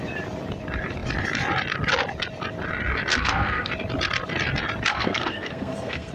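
EMU electric local train running at speed, heard from on board: a steady rumble and rush with frequent sharp rattles and clatter, and a faint steady whine underneath.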